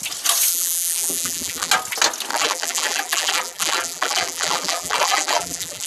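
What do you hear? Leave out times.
Hands handling a machine's fuel tank cap and filler: many sharp clicks and knocks of plastic and metal parts being worked.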